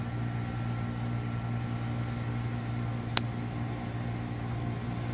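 Steady low electrical hum with an even hiss, and a single sharp click about three seconds in.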